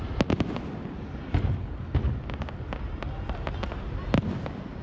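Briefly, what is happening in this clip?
Aerial fireworks bursting overhead: a string of sharp bangs and pops at irregular intervals.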